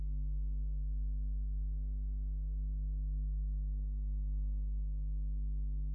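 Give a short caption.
Steady, low electrical mains hum with a stack of evenly spaced overtones, unchanging in pitch and level, picked up in the recording's audio chain.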